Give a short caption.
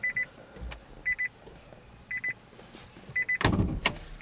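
Nissan Leaf's in-cabin warning chime.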